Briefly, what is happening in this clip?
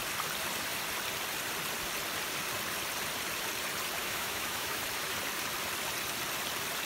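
A small waterfall splashing down a rock face into a shallow stony stream: a steady, even rush of water, more hiss than rumble.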